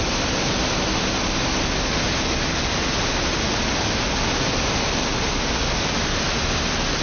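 Steady, even rushing background noise, heaviest in the low end, with no change or distinct events.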